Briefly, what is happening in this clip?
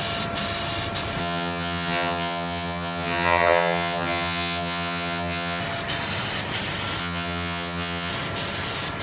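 Dr. Fritsch laser welding machine welding diamond segments onto a saw blade's steel centre.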